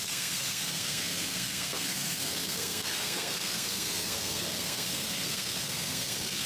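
Steady, loud sizzling and hissing of food frying on a hot griddle, with a low steady hum underneath.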